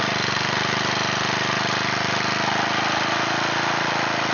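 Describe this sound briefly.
The rototiller's 8-horsepower engine, swapped over from a snowblower, runs steadily while the tines dig into grassy ground. Its pitch sags and recovers several times as the load on the tines changes.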